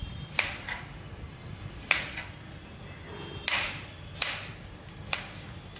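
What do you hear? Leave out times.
Hand food preparation in a kitchen.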